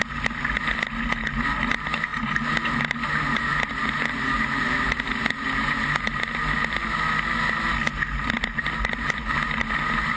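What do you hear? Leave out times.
Modified Production speedway race car's engine running hard at race pace, heard from inside the cockpit; loud and steady, its pitch rising and falling slightly as the throttle changes.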